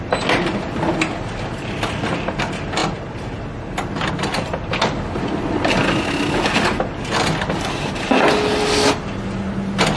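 Epson EcoTank ET-8550 wide-format inkjet printer starting a print job, feeding a large sheet from the rear tray: scattered mechanical clicks and motor whirring. About eight seconds in comes a loud clack, followed by a short steady tone.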